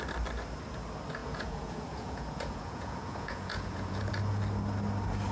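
Steel scribing tool ticking and scratching as it is worked around the edge of a pearl inlay on a wooden fingerboard, in scattered light clicks. A low steady hum comes in about three and a half seconds in.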